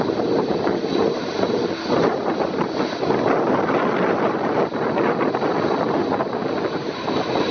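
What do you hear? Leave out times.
Boeing 767-300 freighter's twin jet engines at low taxi power as the aircraft rolls close by: a steady rush with a thin, high whine running through it.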